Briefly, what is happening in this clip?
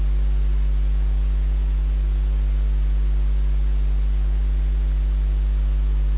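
Steady low electrical mains hum, a constant buzz with a strong low tone and a ladder of fainter overtones above it.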